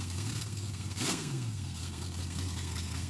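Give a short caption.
V8 engine in a Datsun 240Z idling steadily, with a few light throttle blips.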